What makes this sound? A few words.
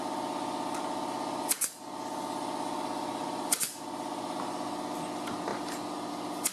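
nail gun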